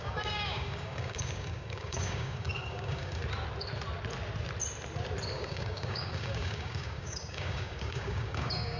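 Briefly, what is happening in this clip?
Basketball game on a wooden gym court: the ball bouncing as it is dribbled, sneakers squeaking in short high chirps and players calling out, all echoing in the hall.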